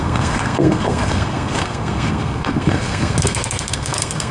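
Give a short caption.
Ratchet wrench with a hex-bit socket clicking in short runs as the adjusting screw of a roll-center adjuster is turned in a steel steering knuckle, with a few sharp knocks between the runs.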